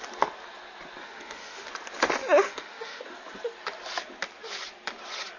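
Cardboard cereal box being scratched and batted by a cat: irregular scratching and tapping, with a louder scuffle about two seconds in.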